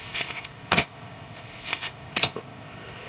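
Pokémon trading cards being flipped through by hand, one card at a time, each card edge giving a short crisp click, about half a dozen at irregular intervals.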